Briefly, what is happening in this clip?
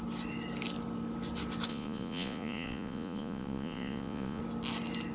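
Small clicks and taps of a clock mainspring barrel and a fine oiler being handled during oiling, over a steady low hum.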